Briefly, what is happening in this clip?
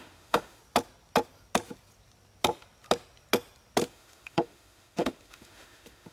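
Small hand-forged hatchet chopping into a piece of wood on a wooden bench.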